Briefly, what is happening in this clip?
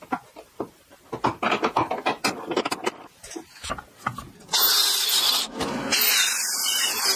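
Scattered clanks and knocks as a rusty steel tube from an Argo 8x8 body is taken out and handled.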